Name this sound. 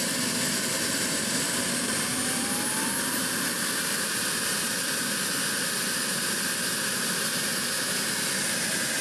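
jet turbine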